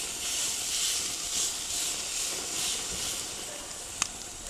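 Flat iron steaks sizzling on the hot grates of a gas grill, pressed down with tongs: a steady hiss that swells and fades, with one sharp click about four seconds in.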